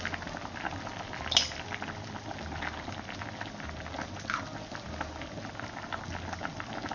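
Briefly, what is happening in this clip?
Soup bubbling at a rolling boil in an earthenware pot (ttukbaegi), a steady fizzing bubble with many small pops.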